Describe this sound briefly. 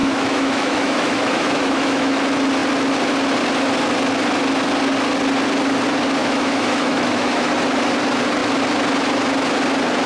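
Machinery of a ball mill grinding plant running: a loud, steady, unbroken hum with a constant low tone over an even wash of mechanical noise.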